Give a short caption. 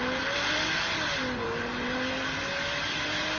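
Porsche 987 Boxster Spyder's flat-six engine heard from inside the cabin while driving.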